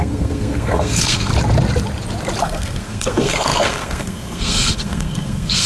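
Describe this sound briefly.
Knocking and water sounds in a small fishing boat while a small fish is handled.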